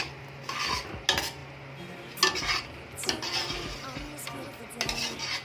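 A plastic spatula stirring a thick creamy sauce of mushrooms and bacon in a stainless steel pot. It scrapes and knocks against the pot's sides and bottom at irregular moments, about once a second.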